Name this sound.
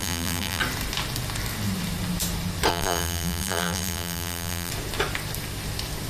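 spoon in pan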